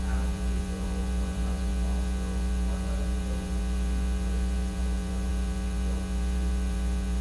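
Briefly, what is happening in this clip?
Steady electrical mains hum with a stack of overtones, unchanging throughout. A faint, distant voice rises and falls beneath it a few times.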